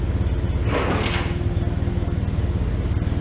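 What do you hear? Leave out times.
Forklift engine running steadily while the forks lift and carry a long steel lift ramp, with a few sharp knocks and short bursts of hiss along the way.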